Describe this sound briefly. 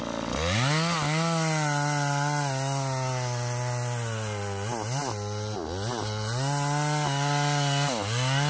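Two-stroke chainsaw cutting into the base of a teak trunk at full throttle, its pitch dipping and recovering as the chain bites into the wood.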